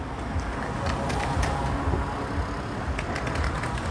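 Steady city street traffic: cars running along a busy multi-lane road, a constant low rumble with scattered short clicks.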